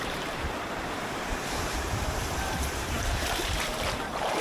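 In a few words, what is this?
waves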